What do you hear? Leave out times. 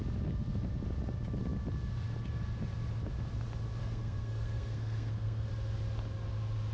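Motorboat engine running steadily under wind buffeting the microphone.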